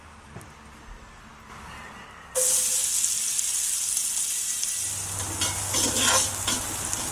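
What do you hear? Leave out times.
Chopped onions sizzling in hot bacon fat and oil in a cast-iron Dutch oven, with a spatula scraping and stirring them against the pot.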